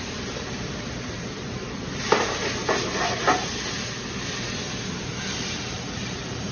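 Port and red wine boiling in a hot sauté pan with shallots, garlic and herbs, making a steady sizzling hiss as it reduces. Three short clinks of a utensil against the pan come about two to three and a half seconds in.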